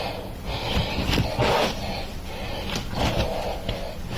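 Hands kneading a large ball of bread dough on a countertop: soft rubbing and pressing swishes every second or two, with a few light knocks.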